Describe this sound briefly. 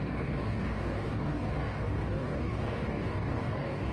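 New York City subway car running, heard from inside the car: a steady low rumble of wheels and motors.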